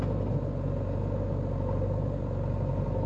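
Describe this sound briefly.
JCB 3DX backhoe loader's diesel engine running at raised revs under working load, with a few knocks and clatter from the machine.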